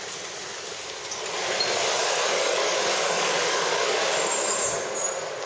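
Air-curtain blower over a store entrance: a loud, steady rush of air that swells about one and a half seconds in and fades near the end.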